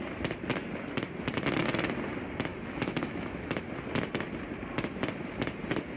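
Low-altitude aerial fireworks going off in a rapid, irregular barrage, about three sharp bangs a second, their powerful reports echoing between the city buildings over a steady background din.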